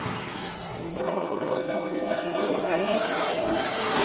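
High-speed flyby of an SSC supercar on a record run, its engine note falling in pitch as it passes. About a second in there is a sudden cut to a steady engine tone with loud rushing noise of a car at speed.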